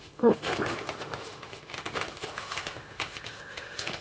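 Paper, card and plastic packaging rustling and crinkling as they are handled, a quick run of small crackles.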